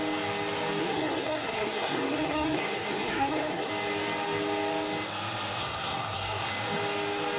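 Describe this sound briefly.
Multi-head CNC router carving wooden cylinders on rotary axes: the spindle motors run with several steady tones over a dense rasping cutting noise.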